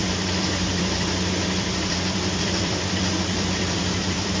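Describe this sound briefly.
Steady low machine hum running without change.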